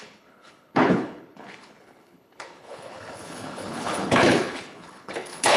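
Metal scraping and knocking as the popup's Goshen lift mechanism, its spring tubes and cable, is pulled and slid out of the frame in several separate tugs: short scrapes about half a second in and near the middle, a longer scrape that builds and then falls away, and two more near the end.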